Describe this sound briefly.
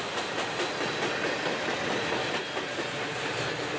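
Double-stack intermodal well cars of a long freight train rolling past at speed: a steady rumble and rattle of steel wheels on rail.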